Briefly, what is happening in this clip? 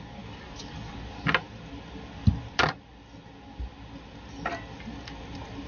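Handling noise on a desk: about six scattered clicks and light knocks.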